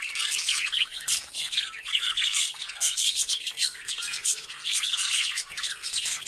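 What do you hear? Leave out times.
Budgerigars chirping and chattering continuously.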